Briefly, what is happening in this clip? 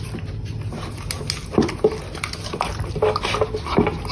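A Mini Bully dog eating raw food from a stainless-steel bowl: wet chewing and licking, with sharp clicks a few times.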